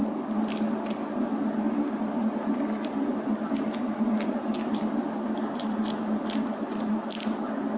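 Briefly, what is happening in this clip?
Gerbil nibbling a Cheerio: small, irregular crunchy clicks from its teeth, over a steady low hum.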